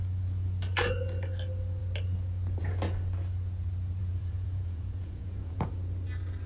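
Scattered light knocks and clinks over a steady low hum. The loudest comes about half a second in and leaves a short ringing tone.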